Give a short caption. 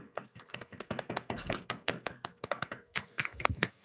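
Applause over a video call.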